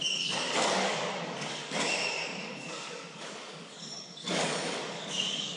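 Hardball doubles squash rally: three sharp hits of the hard ball on racquets and walls, a second or two apart, each ringing on in the court's echo, with short high squeaks of court shoes between shots.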